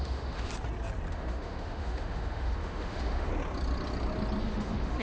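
Steady low rumble of wind and road noise while riding a bicycle on a city street, with a large vehicle going by. Near the end there is a short wavering, voice-like call.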